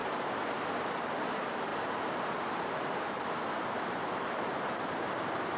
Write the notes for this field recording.
Wissant (Pas-de-Calais - Côte d'Opale), Fin d'après-midi, la mer s'est retirée. IL faut marcher un peu pour avoir les pieds dans l'eau. Les micros sont à quelques mètres des vagues. ZOOM F3 + Neumann KM 184